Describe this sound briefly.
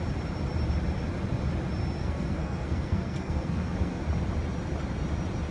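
Steady noise of engines and airflow in an Airbus airliner's cockpit on final approach for landing, heaviest in the low end, with a faint high whine that wavers slightly in pitch.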